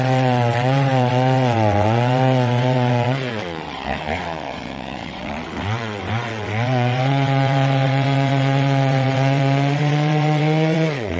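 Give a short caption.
Two-stroke chainsaw cutting through a log at full throttle in three long spells, its pitch sagging and wavering under load, dropping to idle between cuts.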